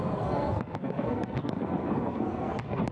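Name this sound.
fireworks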